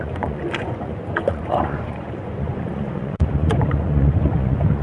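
Wind on the microphone in a small fishing boat at sea, with a few light clicks in the first half; the wind noise jumps louder a little past halfway.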